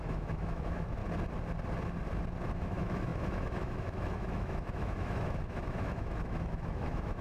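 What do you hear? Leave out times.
Inside the cabin of a 2016 Mazda MX-5 Club, its 2.0-litre four-cylinder engine running hard at track speed, the pitch wavering as the car speeds up and slows for corners, over a steady low road and tyre rumble.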